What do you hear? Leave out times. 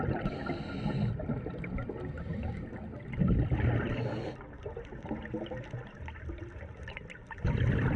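A scuba diver's regulator breathing underwater, heard through a GoPro's underwater housing.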